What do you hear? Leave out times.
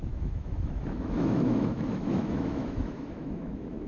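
Wind rushing over the microphone while skiing, with the hiss of skis running over packed, groomed snow.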